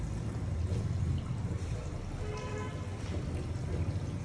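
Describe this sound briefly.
Water fountain running: water splashing and trickling steadily.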